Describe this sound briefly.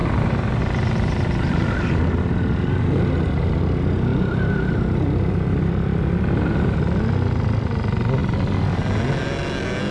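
Mini motorcycle engine running and revving up and down as the bike is ridden, with a steady low rumble under it.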